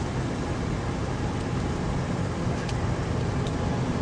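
Steady low roar of a violent F5 wedge tornado.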